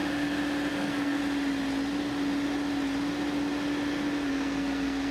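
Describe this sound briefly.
Backhoe loader's diesel engine running steadily at a constant speed, with an even, unchanging hum.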